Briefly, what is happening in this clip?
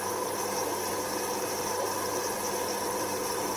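Hoover WDYNS654D washer dryer in its first rinse.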